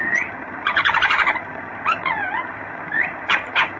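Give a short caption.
Young yellow parakeets in a cage calling.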